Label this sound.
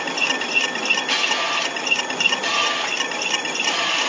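extruder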